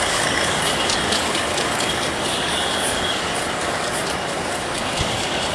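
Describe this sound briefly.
Diesel locomotives running as passenger trains move slowly through a station yard.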